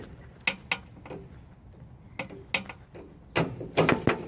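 Scattered metallic clicks and knocks of a hand tool working a battery tray bolt loose inside the front fender well, with a denser run of louder knocks about three and a half seconds in.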